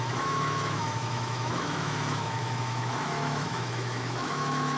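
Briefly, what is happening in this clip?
Richpeace single-head computerized quilting machine running.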